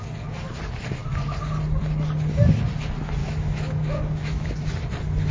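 American pit bull terrier puppy giving a few short whimpers and panting as it runs on grass, with rustling and a low thump about halfway through. A steady low hum runs underneath from about a quarter of the way in.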